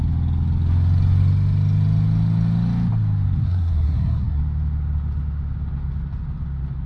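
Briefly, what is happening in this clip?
1981 VW Beetle 1200's air-cooled flat-four engine running under way, heard from inside the cabin.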